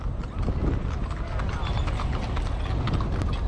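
Horses' hooves clip-clopping on a paved road as a horse-drawn cart goes by: a quick, uneven run of clops over a steady low rumble.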